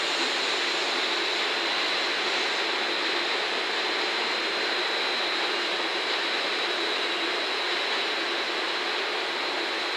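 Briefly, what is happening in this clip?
Steady rushing noise of electric trains running slowly through a station yard, with a thin, steady high whine above it.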